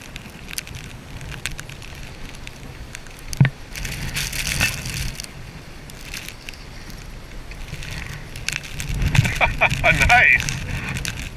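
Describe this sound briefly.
Skis sliding and turning on snow, with scattered scrapes and clicks and a low rush of wind on the microphone.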